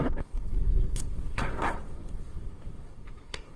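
Handling noises and a few sharp clicks as a memory card is pushed into card slots, first in a laptop and then in the 3D printer. A rustle at the start, a louder stretch of rumbling handling about half a second in, and a distinct click near the end.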